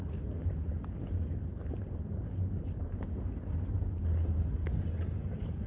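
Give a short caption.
Outdoor street ambience dominated by a steady low wind rumble on the microphone.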